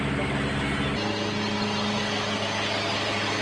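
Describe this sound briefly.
Hyundai wheeled excavator's diesel engine running steadily while the machine works its boom and bucket.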